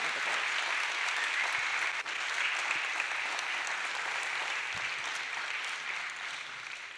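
A church congregation applauding steadily, dying away near the end.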